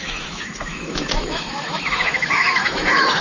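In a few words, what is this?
insects and birds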